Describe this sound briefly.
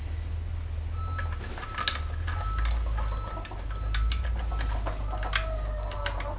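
Scattered light clicks and ticks of a T-handle driver turning screws down into a motorcycle's intake base plate, in small clusters, over a steady low hum.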